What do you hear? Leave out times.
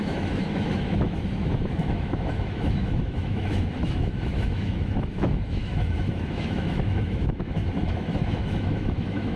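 Moving train heard from on board: a steady rumble of wheels on the rails with a few faint clacks.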